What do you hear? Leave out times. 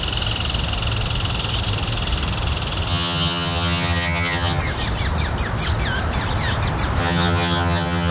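Outdoor nature ambience with birds chirping over a steady background that has a low rumble and a high steady hiss.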